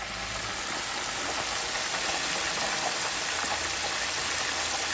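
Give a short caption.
Pork chops sizzling faintly over charcoal.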